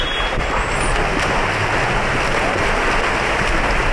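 Water polo players swimming and splashing in a pool, a steady even wash of splashing water.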